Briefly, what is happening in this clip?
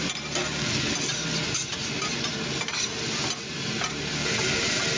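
Fried rice sizzling on a flat steel griddle while two metal spatulas scrape, chop and toss it, with quick, irregular metal-on-steel clatters over the frying hiss.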